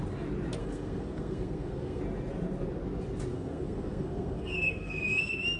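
Chalk drawing a line on a blackboard, with a high wavering chalk squeak lasting about a second near the end, over a steady low room rumble.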